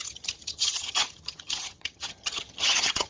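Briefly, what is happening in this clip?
Plastic foil wrapper of a Magic: The Gathering booster pack crinkling and tearing as it is opened, in irregular bursts.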